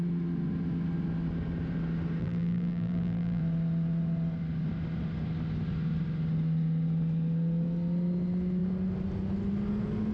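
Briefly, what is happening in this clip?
Kawasaki sportbike engine under way at speed, its note rising and falling with throttle and gear changes, heard from on the bike with heavy wind rush over the microphone.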